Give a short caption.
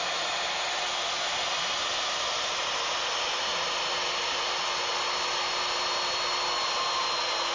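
Router spindle on a CNC machine running at high speed.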